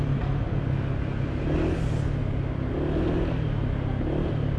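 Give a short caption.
Honda PCX 125 scooter's single-cylinder engine running under way, with steady wind and road noise.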